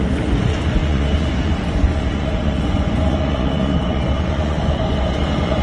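Snowplow truck running steadily as it plows down the road, a low, even rumble with a faint hum.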